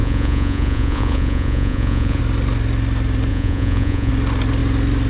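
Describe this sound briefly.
KTM 1290 Super Adventure R's V-twin engine running at low, fairly steady revs, its pitch rising and falling gently as the bike is ridden over rough dirt. Brief knocks and clatter come through now and then as the bike goes over bumps.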